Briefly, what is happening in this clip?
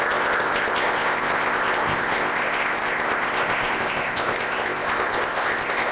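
Audience applauding: a dense patter of clapping that starts abruptly and holds steady.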